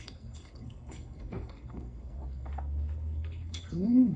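A person chewing a mouthful of soft food with lips closed, with small wet mouth clicks, then a short hummed 'mmm' that rises and falls in pitch near the end.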